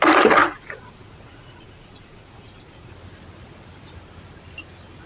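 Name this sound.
cricket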